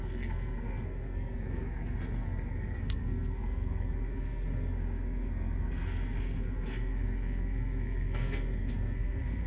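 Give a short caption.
2010 Mitsubishi Fuso FE's 3.0 L four-cylinder diesel idling, heard from inside the cab.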